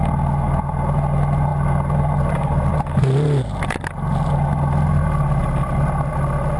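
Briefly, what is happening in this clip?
Dirt bike engines running.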